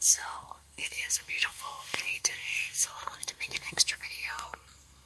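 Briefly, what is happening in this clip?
A person whispering softly, with small sharp clicks between the words.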